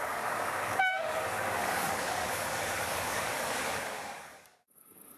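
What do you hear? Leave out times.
A train passing close by at speed.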